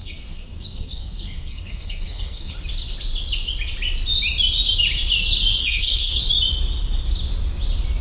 Thuin, Belgique - Birds in the forest
Eurasian Blackcap, Common Chaffinch, Blackbird, Robin, juvenile Great Tit.
Thuin, Belgium